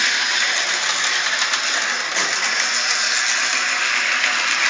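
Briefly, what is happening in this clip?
H0-scale model of a Glasgow Coronation tram running along a layout, its small mechanism and wheels giving a light rattle with scattered sharp clicks over the track, against a steady hiss.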